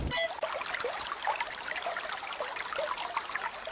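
Water trickling and bubbling, a steady run of many small gurgles, starting suddenly about a third of a second in.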